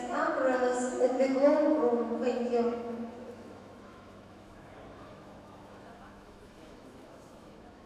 St Petersburg, Russia, Hermitage - The State Hermitage Museum
Waiting for entrance ticket
August 2011